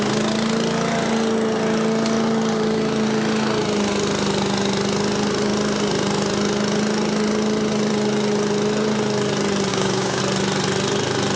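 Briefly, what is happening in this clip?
Honda HRU 216 commercial petrol lawn mower's four-stroke engine running steadily under load while cutting long, overgrown grass, its note wavering slightly as the load changes.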